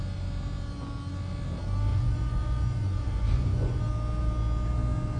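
A truck's engine runs as the truck drives slowly through a parking structure: a deep, steady rumble with a thin engine tone over it, growing a little louder about two seconds in.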